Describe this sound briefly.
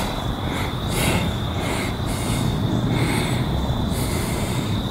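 Steady high-pitched insect drone, like crickets, over a low outdoor rumble.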